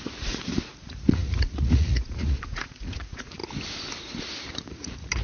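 A person chewing a whole Galbo, a chocolate-covered biscuit bite, with small crunches and mouth clicks.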